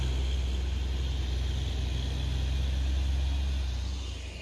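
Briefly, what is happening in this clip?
Heavy diesel truck engines labouring up a steep grade in low gear, a steady deep drone as loaded trucks pass one after another.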